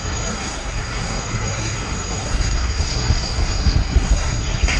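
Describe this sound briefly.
Cow being milked by hand, with the squirts of milk going into a steel bucket of froth, over a steady low rumble.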